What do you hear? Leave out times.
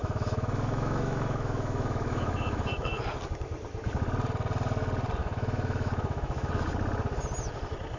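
Royal Enfield Classic 350's single-cylinder engine running under way as the bike is ridden, heard close up as a steady low pulsing.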